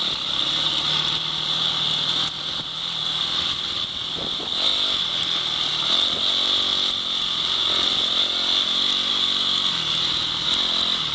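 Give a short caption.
Off-road motorcycle engine running under load on a trail, its pitch rising and falling again and again as the throttle is opened and closed. It is heard up close, from the rider's helmet.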